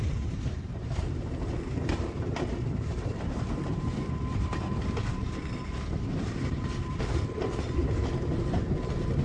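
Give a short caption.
Passenger train running, heard through an open carriage window: a steady rumble of the wheels with repeated clicks as they pass over the rail joints.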